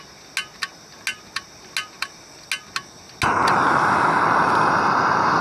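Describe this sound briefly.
Piezo igniter of an Alpkit Brukit canister gas stove clicking in five quick pairs, each press and release, as it is worked to light the burner.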